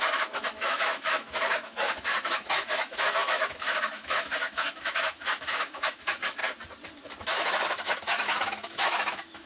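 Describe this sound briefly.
Work boots shuffling and grinding through cat litter granules on a bare hardwood floor: a run of rapid gritty scrapes with brief lulls.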